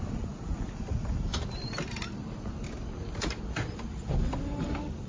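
Low steady rumble of an ambulance heard from the patient compartment, with four sharp clicks in the middle and a short rising squeak about four seconds in.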